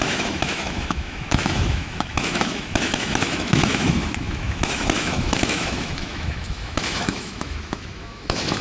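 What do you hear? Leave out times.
Fireworks display: a rapid, irregular string of shell launches and aerial bursts, bang after bang.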